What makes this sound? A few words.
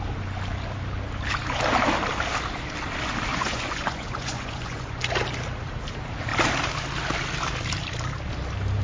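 water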